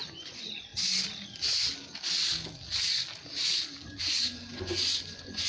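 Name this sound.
broom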